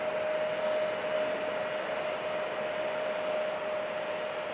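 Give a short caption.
Airbus A320neo's Pratt & Whitney geared turbofan engines at taxi idle: a steady rushing noise with one steady mid-pitched tone running through it.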